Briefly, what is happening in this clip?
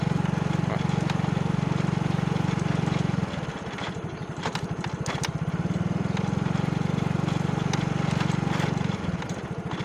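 Small motorcycle engine running while riding, its note easing off and picking up again with the throttle.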